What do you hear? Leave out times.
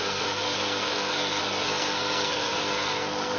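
Koi tank's filter pump running, its return water splashing and churning steadily at the surface, with a steady pump hum under the rush of water.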